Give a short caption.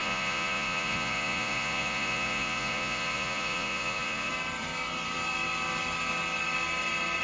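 Planer-thicknesser (jointer) running with a steady whine as a long Sapele board is passed over its cutter block for edge-straightening.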